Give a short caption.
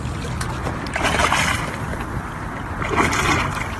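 A hooked blue catfish thrashing at the water's surface near the bank.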